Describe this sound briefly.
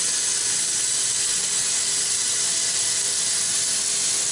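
Electric motor of a Lego Technic logging truck whirring steadily through its plastic gears as it drives the crane boom.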